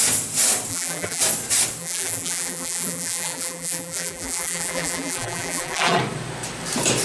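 A hand brush sweeping metal machining chips across the chip tray of a CNC mill, in brisk scraping strokes of about two a second. One louder knock comes about six seconds in.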